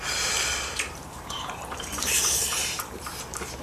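People eating ramen noodles: two long slurps, one about half a second in and one about two seconds in, with chewing and small clicks of chopsticks and spoons between them.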